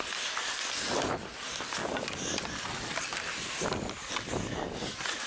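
Hockey skate blades scraping and carving on the ice, with frequent sharp clicks and clatter of sticks, picked up close by a camera on a skating player.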